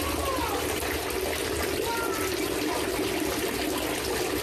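Steady running water, a continuous splashing flow, with a few faint short chirps over it.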